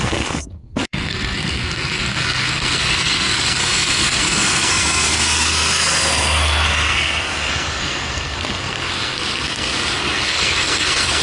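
Steady rain noise, with a pickup truck driving past on the wet road: its engine rumble and tyre spray swell up about four and a half seconds in and fade out over about two seconds. The sound briefly cuts out about half a second in.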